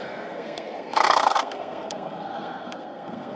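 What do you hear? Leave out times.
Detailing brushes scrubbing foamed plastic engine-bay surfaces.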